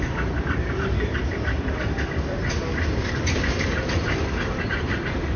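Airport terminal ambience: a steady low rumble with occasional sharp clicks and clatter.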